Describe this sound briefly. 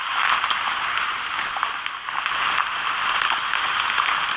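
Dry reed stems rustling and crackling as someone pushes through a dense reed bed on foot, with short sharp snaps scattered throughout and a few louder ones.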